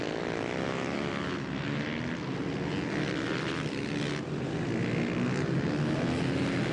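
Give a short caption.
Supermoto racing motorcycles' engines revving hard as they pass, pitch climbing and dropping repeatedly through gear changes, sometimes several bikes at once. The sound changes abruptly a few times.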